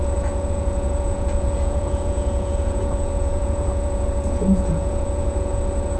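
Steady low hum with hiss and a thin high whine, unchanging throughout, with only a faint brief sound about four and a half seconds in.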